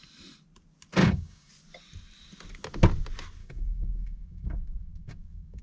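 Car door locks unlocking with a clunk about a second in, then a sharp click of a door latch about three seconds in. This is followed by scattered knocks and low thumps of someone moving around inside the SUV.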